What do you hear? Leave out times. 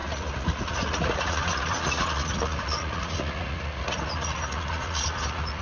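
Heavy diesel earthmoving machinery running steadily, with scattered sharp metallic clanks and knocks.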